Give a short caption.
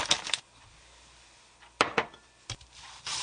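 Chef's knife chopping onion and cucumber on a wooden cutting board.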